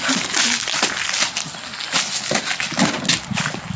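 Footsteps on dry, weedy dirt, about two steps a second.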